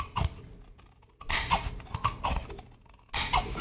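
Scissors cutting through a cardboard mailer: a few light snips, then two loud crunching cuts about two seconds apart.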